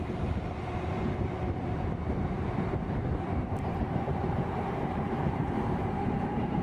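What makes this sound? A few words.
bus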